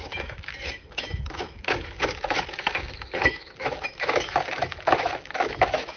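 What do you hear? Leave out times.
Loose old stucco being chipped and scraped from the broken edge of a wall around chicken-wire lath with a hand tool: a fast, uneven run of sharp clinks and scrapes.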